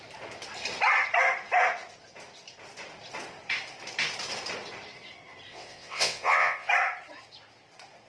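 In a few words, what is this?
pigeon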